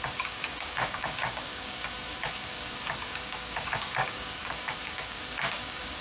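Keystrokes on an Apple IIe computer keyboard: irregular clicks as a short line is typed, ending with a louder keystroke about five and a half seconds in as the line is entered with Return.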